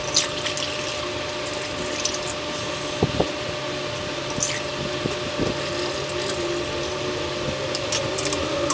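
Water poured from a measuring cup through a funnel into a plastic soda bottle, trickling faintly, mostly in the second half. A few light knocks of the plastic cup and bottle being handled.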